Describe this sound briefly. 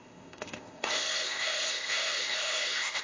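Coleman 2.4-volt FlashCell cordless screwdriver driving screws into a laptop's plastic bottom shell.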